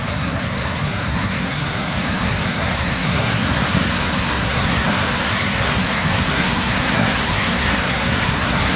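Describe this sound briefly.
Kaveri River floodwater pouring over the long, low weir of Balmuri Falls and churning down its face, a steady rushing noise that never lets up. The river is in high flow from water released out of the KRS dam upstream.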